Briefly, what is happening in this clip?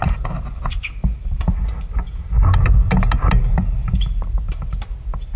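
Wind buffeting the microphone in gusts, with sharp pops of tennis balls struck by rackets and bouncing on a hard court.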